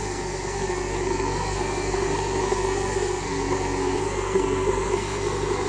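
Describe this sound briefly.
JCB 3DX backhoe loader's diesel engine running steadily under work, with a low steady hum.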